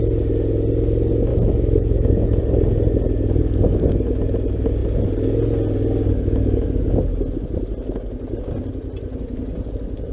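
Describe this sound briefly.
Honda NC700's parallel-twin engine running at low speed on a rough dirt track.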